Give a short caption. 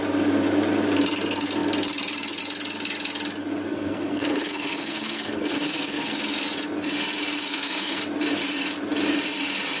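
A few clicks and knocks of handling.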